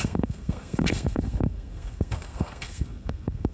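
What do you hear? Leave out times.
A large dog's footsteps on a wooden floor and a plastic pet toilet tray.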